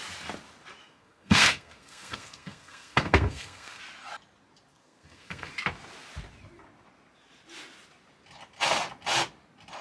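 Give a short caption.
Cordless drill/driver driving self-drilling screws through plywood flooring into a van's metal floor. It runs in short pulls of the trigger.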